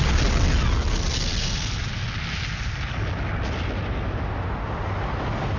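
Nuclear explosion: a sudden blast followed by a long, deep rumble that slowly eases off.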